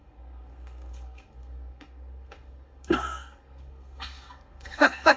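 A person chewing a pickled Cheongyang chili pepper with faint crunching clicks, then coughing and sputtering at its heat about three seconds in, with a breathy puff a second later. Bursts of laughter near the end.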